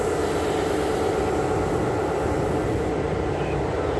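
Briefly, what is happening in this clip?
Amtrak passenger train pulling into the station and rolling slowly past.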